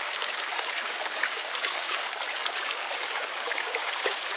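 Steady sound of running water, even and unbroken, with a fine crackling texture.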